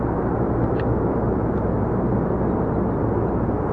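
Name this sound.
jet engine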